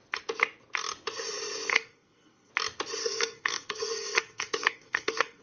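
The rotary dial of an Automatic Electric candlestick telephone is being dialed through several digits in a row. Each time the dial spins back it gives a short burst of clicking whir, with brief pauses between digits.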